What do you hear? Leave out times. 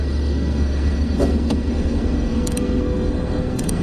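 Steady road and engine noise of a vehicle driving at highway speed.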